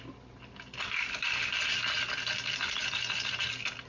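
Handheld battery milk frother whirring in a glass mug, starting about a second in, with a fast rattle.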